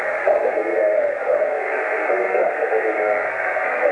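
A distant station's voice received over a Yaesu FT-857 on the 27 MHz CB band in upper sideband, heard through the radio's speaker. The speech sounds thin and narrow under a steady bed of static hiss.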